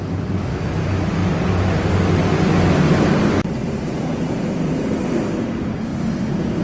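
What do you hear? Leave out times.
Road traffic running past outside.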